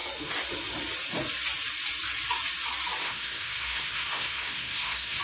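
Kitchen tap running steadily, filling a container set in the sink with water; the rush gets slightly louder about half a second in.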